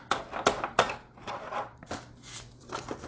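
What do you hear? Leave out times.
Clear plastic blister tray crackling and clicking as hands press on it and fit parts back into it: a run of irregular sharp crackles and taps.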